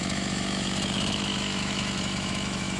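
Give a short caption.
Maruyama KC26M brush cutter's 26cc two-stroke engine idling steadily, running very smoothly, with its throttle cable not yet connected.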